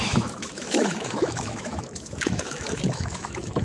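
Water splashing and trickling as a crab net line with a plastic-bottle float is hauled out of the sea over the side of a small wooden outrigger boat, with scattered light knocks of handling.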